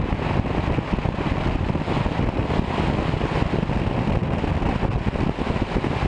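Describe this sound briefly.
Buick Regal T-Type driving along a street, heard from a camera mounted outside on the car's flank. Wind rushes over the microphone on top of steady engine and tyre-on-road noise.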